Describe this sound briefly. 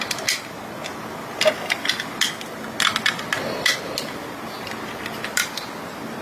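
Toy ambulance being handled: scattered clicks and light rattles of its plastic and metal body.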